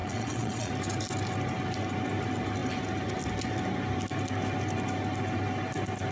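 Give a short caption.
Blue Indian ringneck parakeet eating popcorn from a stainless steel bowl: scattered sharp clicks and small crunches of its beak biting popcorn and pecking in the bowl.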